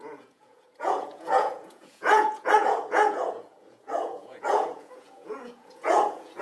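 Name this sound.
dog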